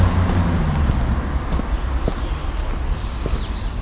cologne, spichernstrasse, verkehr, morgens
stereofeldaufnahmen im september 07- morgens
project: klang raum garten/ sound in public spaces - in & outdoor nearfield recordings